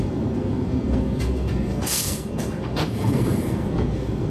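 Vienna U-Bahn train standing at a station platform: a steady low rumble, with a short loud hiss about two seconds in and a fainter, higher hiss about a second after it.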